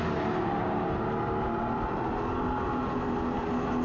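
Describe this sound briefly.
Go-kart's simulated engine sound, piped through a speaker behind the seat so that it follows the throttle. It runs steadily at speed.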